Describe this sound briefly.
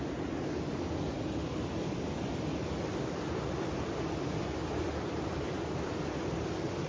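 Water rushing steadily over a small rocky waterfall, heard at close range as an unbroken rush of whitewater.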